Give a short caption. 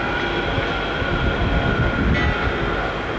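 A train running on the line below, heard from a height as a steady rumble with several held high tones.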